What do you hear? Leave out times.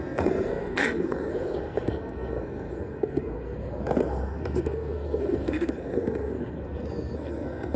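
Skateboard wheels rolling around a concrete bowl, their rumble rising and falling with speed, with several sharp clacks from the board along the way.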